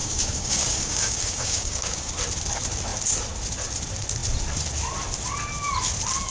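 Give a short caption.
German shorthaired pointer puppy and adult dogs playing on grass: scattered clicks and scuffling.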